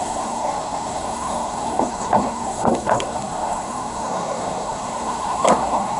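Sharp clicks and clunks from a car's door mechanism as the door is tried while the locks are being worked: a cluster of four about one and a half to two and a half seconds in and another near the end, over a steady hum.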